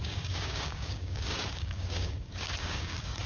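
Dry fallen leaves rustling and crunching underfoot in an uneven shuffle, with a sharper crack about two and a half seconds in.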